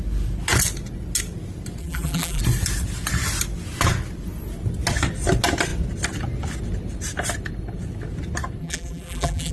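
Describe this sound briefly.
Sublimation-printed acrylic panels being handled and slotted together by hand: hard plastic clicks, taps and clacks.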